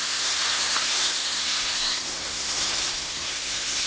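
Top sirloin steak sizzling steadily as it sears its second side on a hot Skottle steel griddle.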